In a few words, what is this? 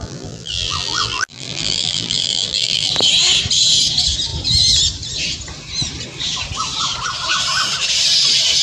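birds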